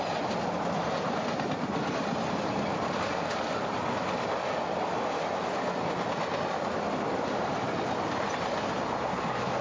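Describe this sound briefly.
Santa Fe 3751, a Baldwin 4-8-4 steam locomotive, blowing a chord on its steam whistle as it passes.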